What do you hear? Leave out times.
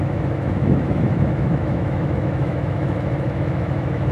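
Diesel locomotive engine idling steadily at a standstill, a low even hum.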